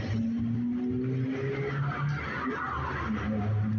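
A car engine running close by on a street, its tone rising slightly, with road noise around it.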